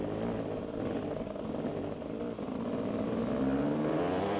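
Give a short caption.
Motor vehicle engines running and revving, their pitch rising and falling.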